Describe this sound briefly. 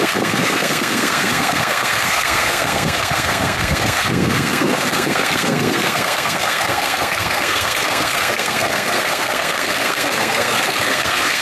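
Water running and splashing steadily as whole chickens are washed.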